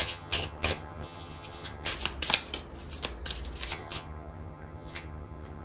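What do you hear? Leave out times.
A deck of tarot cards being shuffled by hand.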